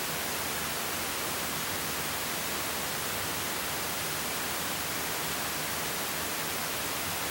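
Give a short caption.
Steady, even hiss with nothing else heard: the recording's background noise.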